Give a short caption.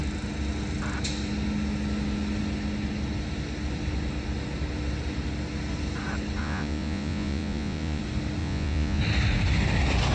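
Freight train of covered hopper cars rolling slowly past.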